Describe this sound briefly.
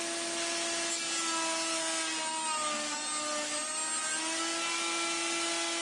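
Half-inch-shank router mounted under a router table, running steadily with a whine.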